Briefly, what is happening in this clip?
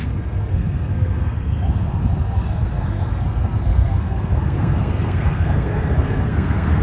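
Low, steady rumble of the D10E-236 diesel locomotive and motorbike traffic at a level crossing.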